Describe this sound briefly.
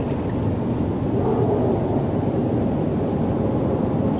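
Dark film ambience.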